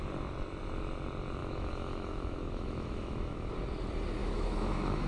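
Sport motorcycle cruising steadily at moderate speed, its engine running with a constant drone under a steady rush of wind on the microphone.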